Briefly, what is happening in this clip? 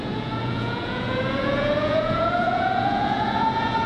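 Berlin S-Bahn class 481 electric train pulling out of the platform.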